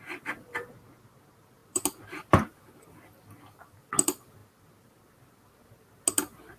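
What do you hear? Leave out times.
Computer mouse clicking: about ten short, faint clicks at irregular intervals, many in quick pairs, over near silence.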